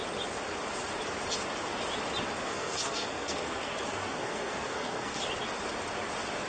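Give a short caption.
Steady hiss of rain, with short high bird chirps now and then.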